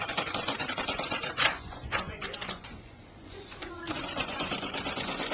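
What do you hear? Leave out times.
Wind-up Christmas pudding toy's clockwork running as it hops across a wooden table, a fast, even clatter of clicks.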